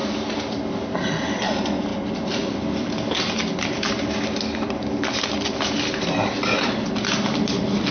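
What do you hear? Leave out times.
Scattered light clicks and clinks from handling a railway ticket vending machine, over the machine's steady hum.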